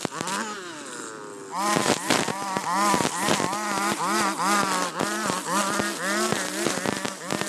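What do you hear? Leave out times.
Husqvarna 542RBS backpack brush cutter's two-stroke engine running under load while cutting long grass, its pitch rising and falling as the throttle and load change, with many short sharp strikes from the cutting head.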